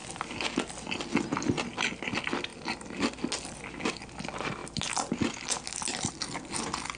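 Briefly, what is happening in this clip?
Close-miked biting and chewing of a chicken burger, a soft bun around crispy fried Cajun chicken, with many sharp, irregular crunches.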